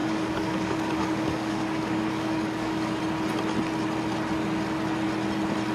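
A steady machine hum: one constant low tone over a faint even hiss, unchanging throughout.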